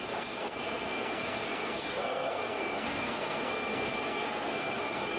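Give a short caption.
Italian-built NAVONA square-bottom paper shopping bag making machine running.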